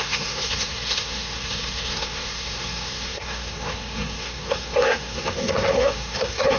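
Potato pancakes sizzling in oil in a nonstick frying pan, a steady hiss, with short clicks and scrapes of a metal spatula against the pan as the pancakes are flipped. The clicks come more often in the second half.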